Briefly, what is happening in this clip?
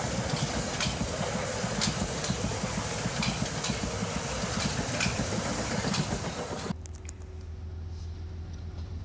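Metro-North commuter train passing close by, cab car leading.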